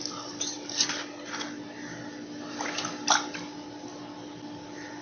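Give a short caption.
Hands pulling and tearing the bulbs out of a split ripe jackfruit, with a few short sharp sounds over a steady low hum.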